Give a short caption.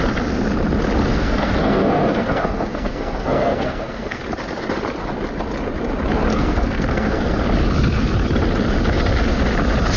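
A vehicle in motion with wind rumbling on the microphone.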